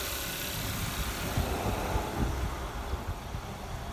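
Kia Soul engine idling on a jump-start pack after its battery went flat, the sound fading as the microphone moves away from the engine bay; uneven wind buffeting on the microphone from about one and a half seconds in.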